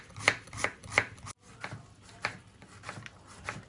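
A kitchen knife slicing a courgette on a plastic cutting board, the blade knocking on the board about three times a second. After a short break, the cuts come softer and more widely spaced as the slices are cut into thin strips.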